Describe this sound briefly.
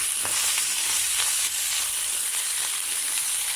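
Whole shell-on shrimp sizzling in a little oil in a pan and being turned with a slotted spatula.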